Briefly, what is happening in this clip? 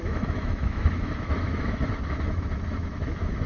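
Vehicle under way on a road, heard from an onboard camera.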